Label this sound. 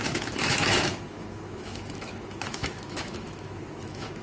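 plastic bag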